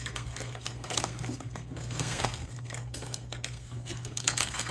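Foil Pokémon booster pack wrapper crinkling and crackling as it is picked up and handled, with many light clicks, busiest about two seconds in and again near the end.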